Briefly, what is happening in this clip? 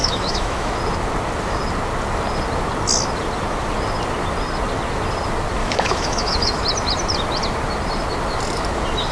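Small birds chirping and trilling in repeated high phrases over a steady outdoor hiss, with a few brief faint clicks.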